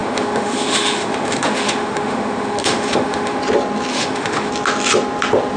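Scattered light clicks, taps and rustles of fingers handling small iPod parts and a replacement hard drive, with a few sharper clicks in the second half.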